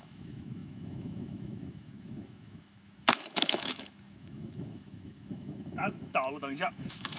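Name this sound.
rifle shot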